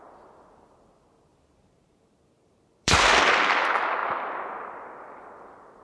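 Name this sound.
rifle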